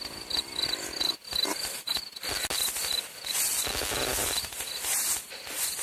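Crickets chirping, a high, evenly pulsed chirp that fades about three and a half seconds in, with rustles in the grass, the loudest about four seconds in.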